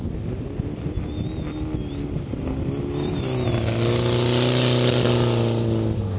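A dune buggy engine drives past on sand. It grows louder from about two seconds in, peaks, then drops in pitch and fades as it pulls away. Wind buffets the microphone throughout.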